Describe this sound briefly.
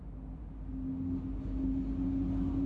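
A motor engine's low, steady hum and rumble, growing steadily louder as it draws nearer, with no change in pitch.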